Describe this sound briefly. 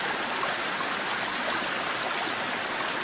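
Mountain river rushing steadily over rocks. Short high bird chirps sound over it.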